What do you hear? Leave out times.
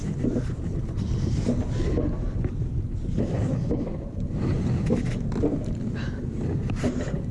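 Alpine coaster sled running down its steel rail track: a steady rumble from the wheels with frequent clicks and knocks, and wind on the microphone.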